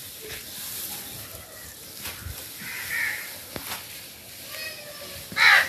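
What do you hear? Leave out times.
Birds calling over faint outdoor background noise.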